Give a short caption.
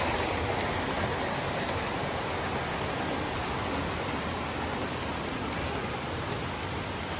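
O gauge model trains running on a large layout: a steady rolling rumble and whir of metal wheels and motors on the track.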